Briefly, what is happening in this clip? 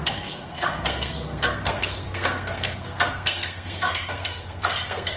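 Irregular metal clinks, clicks and knocks of hand tools working on a John Deere 550 dozer's engine.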